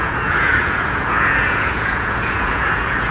jackdaws and crows over Dresden Germany
Dresden, Germany, 17 January 2009